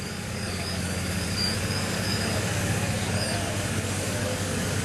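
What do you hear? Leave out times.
Fendt 939 Vario tractor's six-cylinder diesel engine pulling a weight sled under full load.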